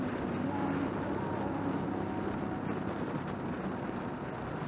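Motorcycle cruising at highway speed: the engine running steadily under wind rush on the microphone.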